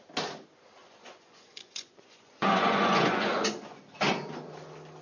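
A foam block being pulled off a freshly cut threaded steel spindle: a few light clicks, then a loud scraping rustle lasting about a second and a half, followed by a sharp knock. A faint steady hum remains after.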